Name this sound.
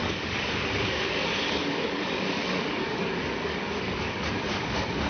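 train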